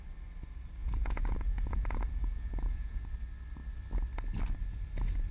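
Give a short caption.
Van engine and tyre noise heard inside the cab while driving.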